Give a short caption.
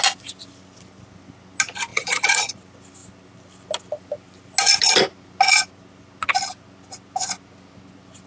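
Metal spatula scraping and tapping on a glass board as it chops and spreads a pile of dry flour, in short irregular strokes with pauses between.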